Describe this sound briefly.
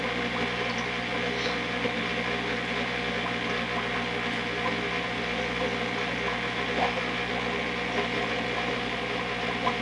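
Steady background hum made of many held tones, unchanging throughout, with a few faint clicks and two very brief dropouts.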